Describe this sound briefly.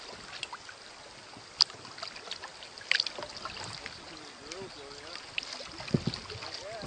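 Kayak paddling on calm water: paddle blades dipping and dripping, with scattered small splashes and clicks.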